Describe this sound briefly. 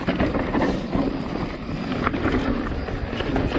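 Mountain bike riding fast down a dirt trail: wind on the microphone and tyres rolling over dirt, with frequent knocks and rattles from the bike over bumps.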